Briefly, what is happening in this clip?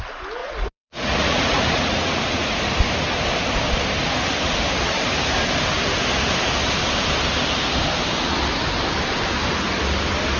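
Shallow creek water rippling and splashing over flat sandstone ledges and rocks, a steady rushing sound.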